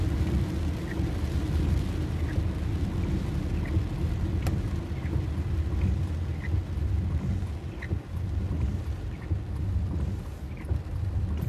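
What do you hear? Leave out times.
Cabin noise of a car driving in heavy rain: a steady low rumble of engine and tyres on the wet road, with the hiss of rain on the car.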